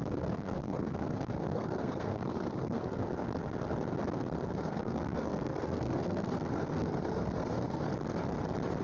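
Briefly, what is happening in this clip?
Steady rush of a steam-hauled passenger train's coaches running along the line, with wind noise on the microphone.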